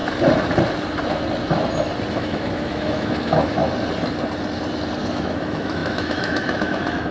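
Bulldozer's diesel engine running steadily, with a few knocks and rattles as it works against a felled tree trunk. A higher hiss fades out near the end.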